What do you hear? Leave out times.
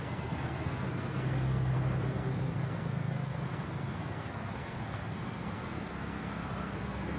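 Road traffic.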